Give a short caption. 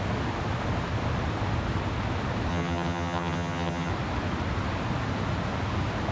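Steady rushing of flowing river water.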